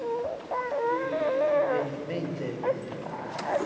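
A high, wavering voice-like cry lasting about two seconds early on, followed by a few faint clicks.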